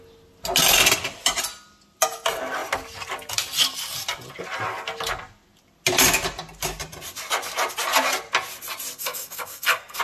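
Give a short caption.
Brush scrubbing the greasy metal mesh of a range hood filter in quick, irregular strokes, with a few short pauses.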